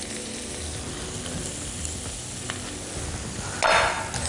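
Vegetables (fennel, zucchini, peppers and garlic) sizzling faintly and steadily in oil in a frying pan being reheated. Near the end, one sudden sharp knock.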